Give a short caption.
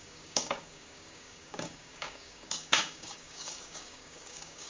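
Metal hand tools, a screwdriver and pliers, being handled and set down on a hard tabletop: about a dozen irregular sharp clinks and knocks.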